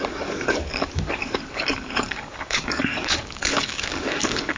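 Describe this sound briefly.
Close-miked eating: biting and chewing Hungarian sausage, with many sharp, irregular wet mouth clicks and smacks.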